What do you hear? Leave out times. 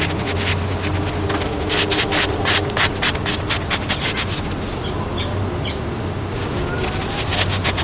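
Terry-cloth towel rubbed briskly over a spark plug's insulator and metal shell, a dry scratchy wiping.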